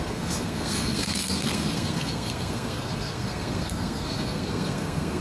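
Stream water running with a steady low rush, while a small bird sings a rapid, wavering warble for about four seconds starting about half a second in, with a few sharp ticks near its start.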